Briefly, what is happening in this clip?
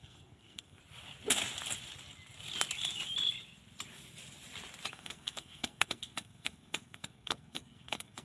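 A machete blade scraping and knocking against hard, dry dirt in quick, irregular strokes.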